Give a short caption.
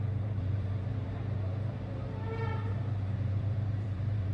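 A steady low mechanical hum, like an engine running.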